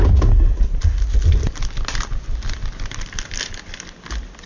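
Plastic parts bag being handled and crinkled, with many small crackles and rustles. It opens with a heavy, low rumbling thump lasting about a second and a half, something knocked against the table near the microphone.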